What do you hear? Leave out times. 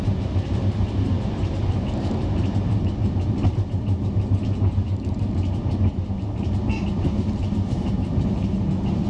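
ČSD class 754 diesel-electric locomotive under way, heard from inside its cab: the V12 diesel engine runs with a steady low drone over the rumble of wheels on rail.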